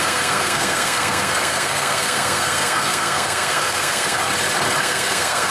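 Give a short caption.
Bridgeport milling machine spindle.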